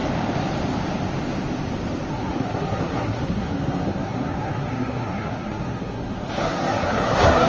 Sound wave, In the beach
Zoom H6 +Rode NT4
馬祖列島 (Lienchiang), 福建省, Mainland - Taiwan Border, 13 October 2014, 17:56